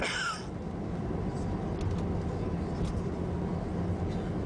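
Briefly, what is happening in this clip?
Inside the cabin of an airliner on its landing roll: a loud, steady rumble of jet engines and wheels on the runway.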